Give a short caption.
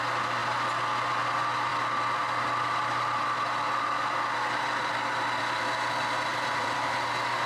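Metal lathe running steadily, a constant machine hum with a steady whine.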